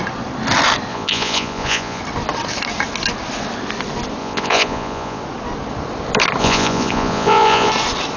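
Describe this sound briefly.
Antique Willcox & Gibbs chain-stitch sewing machine running, its needle mechanism clicking rapidly and evenly as it stitches fabric.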